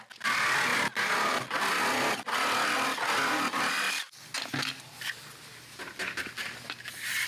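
Jigsaw cutting through the plastic wall of a 5-gallon bucket, running in several spurts with short pauses for about four seconds. Then the saw stops and a few sharp knocks follow as the bucket is handled.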